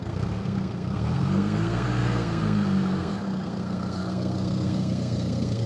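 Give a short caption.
Suzuki Samurai engine running just after starting, its pitch rising and falling as it revs and pulls away.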